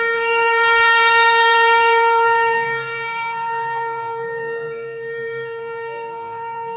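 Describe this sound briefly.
American Signal ASC T-128 Tornado rotating outdoor warning siren sounding a steady, single-pitch tone at full speed during a test.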